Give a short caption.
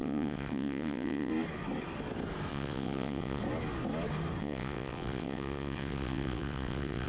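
Motocross dirt bike engine revving hard under race throttle, its pitch climbing and dropping again and again with throttle and gear changes.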